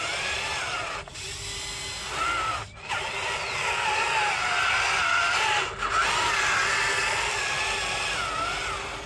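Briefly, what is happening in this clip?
Small electric motors and gearboxes of Huina RC construction machines whining, the pitch rising and falling as they are throttled up and down, with a few brief stops.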